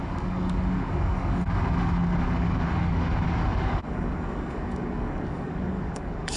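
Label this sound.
vehicle engine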